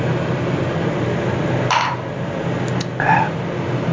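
Large 90 cm stainless kitchen range hood's extractor fan running steadily on its lowest setting, a low hum. A few brief small sounds rise above it, about two and three seconds in.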